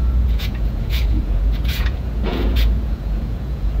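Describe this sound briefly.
A carrot being grated on a handheld grater.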